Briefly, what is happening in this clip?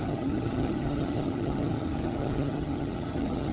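Steady flight-line machinery noise at a parked jet aircraft.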